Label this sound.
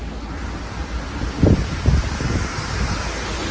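wind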